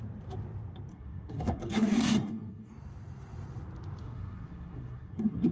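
Milwaukee cordless drill-driver running in screws in two short bursts, one about one and a half seconds in and another near the end, fastening the replacement draft inducer motor in place.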